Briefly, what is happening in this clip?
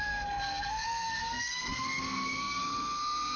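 Fire engine siren heard from aboard the moving vehicle.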